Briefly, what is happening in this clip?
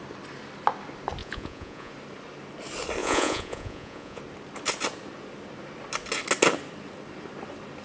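A person eating spicy instant noodles close to a clip-on microphone.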